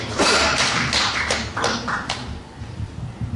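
Handling noise from a gooseneck microphone on a lectern being gripped and adjusted: a sharp click, then a quick run of loud, irregular knocks and taps over about two seconds, dying away for the last second.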